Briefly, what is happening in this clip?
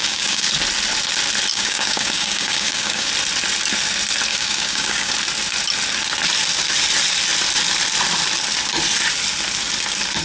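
Sliced onion and bacon sizzling in olive oil in a frying pan, stirred with a wooden spoon that clicks and scrapes against the pan.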